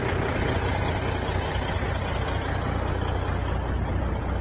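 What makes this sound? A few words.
truck engine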